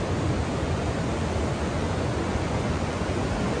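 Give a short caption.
Class 6 whitewater rapids of the Niagara River rushing, a steady, loud, unbroken wash of water noise.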